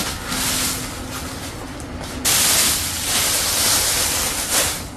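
Plastic bubble-wrap packaging rustling and crinkling as it is handled and pulled away, a little louder in the middle stretch.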